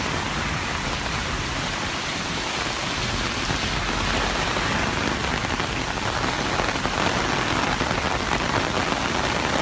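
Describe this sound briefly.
Heavy rain pouring down onto pavement, a dense steady hiss with no let-up.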